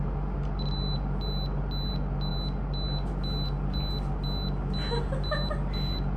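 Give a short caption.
Camera self-timer counting down.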